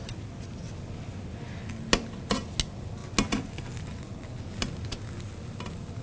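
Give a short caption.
Metal kitchen tongs clicking and tapping against skillets while quesadillas are folded and turned.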